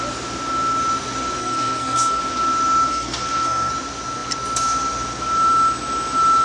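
Steady machinery hum and hiss, like ventilation fans or an electric motor running, with a constant high-pitched whine held on one note; a couple of faint ticks about two and a half and four and a half seconds in.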